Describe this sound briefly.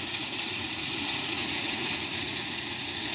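Tractor engine running steadily as it drives a mounted reaper cutting standing sorghum (jowar) stalks, the engine and the cutting machinery making one continuous mechanical noise.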